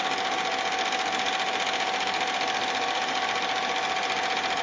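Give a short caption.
Super 8 film projector running, a steady mechanical sound with a constant mid-pitched hum.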